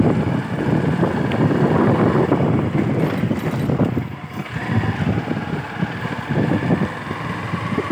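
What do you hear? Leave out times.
A two-wheeler riding through the streets, with wind buffeting the microphone over the engine. The engine's whine rises steadily as it picks up speed several times.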